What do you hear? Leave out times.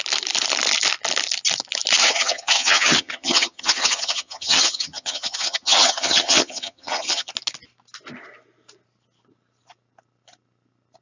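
Silver foil wrappers of 2016 Panini Playbook football card packs being torn open and crumpled by hand.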